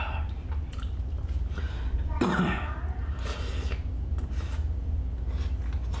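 A man eating stewed meat off small bones: mouth sounds of sucking and chewing, with small clicks of a utensil against the bowl and a louder mouth burst about two seconds in, over a steady low hum.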